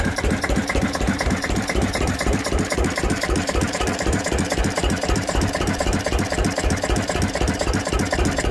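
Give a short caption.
McDonald type C single-cylinder diesel stationary engine running at idle, its firing strokes making a steady, even beat.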